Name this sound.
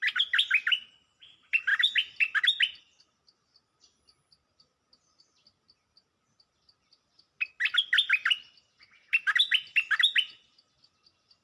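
bulbul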